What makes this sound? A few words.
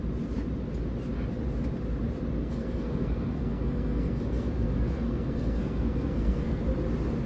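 bus engine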